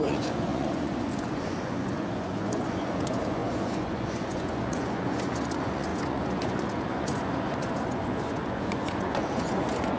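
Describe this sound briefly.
Road traffic on a city street, cars passing in a steady wash of noise, with indistinct voices of people talking.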